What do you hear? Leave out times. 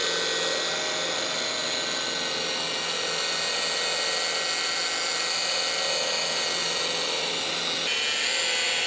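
Electric rotary buffer running steadily at about 1700 RPM, its buffing pad working paste polish into the painted steel hood of a tractor.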